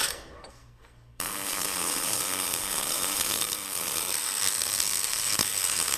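MIG welding arc, short-circuit transfer: a brief burst right at the start, then a steady weld bead for about five seconds that cuts off abruptly just before the end.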